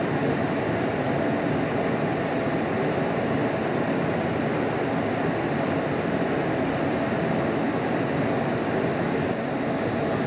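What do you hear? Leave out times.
Bombardier Innovia APM 100 people-mover car running steadily along its guideway, heard from inside the car: an even rumble and hiss of travel with a faint steady whine.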